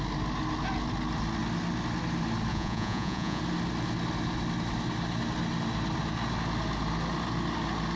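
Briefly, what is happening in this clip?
Schlüter Super 1500 TVL tractor's six-cylinder diesel engine running steadily under load while pulling a plough, its note wavering a little.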